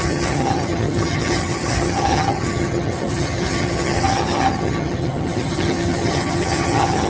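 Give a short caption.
Wood lathe running while a hand-held turning tool cuts a spinning resin pen blank: a steady motor hum under continuous rough scraping from the cut.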